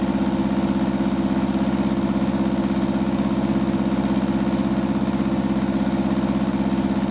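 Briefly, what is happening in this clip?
Kubota V2203 four-cylinder diesel engine running at a steady speed on a test stand, an even hum that holds unchanged throughout.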